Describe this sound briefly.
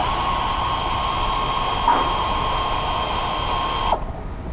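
Small cordless power tool driving a T30 Torx fastener.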